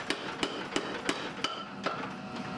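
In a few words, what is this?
power hammer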